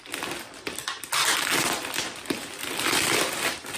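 A shipping bag being opened by hand: crinkling and rustling that gets suddenly louder about a second in and carries on in uneven bursts.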